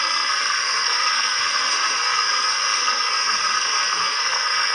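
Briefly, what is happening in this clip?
A steady, unchanging hiss.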